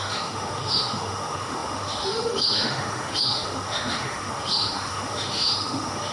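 A small bird chirping, short high chirps repeated every second or so, over a steady background hiss.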